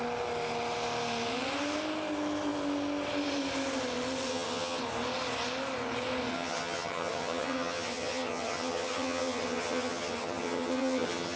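Turbocharged diesel engine of a Pro Stock pulling tractor running flat out under load, its pitch climbing about one and a half seconds in and then wavering up and down, with a faint high whistle above it. The engine sound cuts off suddenly at the end.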